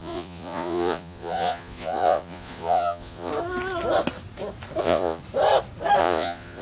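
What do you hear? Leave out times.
Puppies whining and yelping.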